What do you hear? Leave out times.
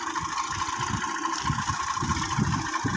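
Tractor diesel engine running steadily while it tows a hitched trailer.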